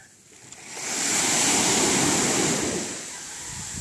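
Small wave washing up onto a sandy beach: the rush of surf swells about a second in and eases off after three seconds.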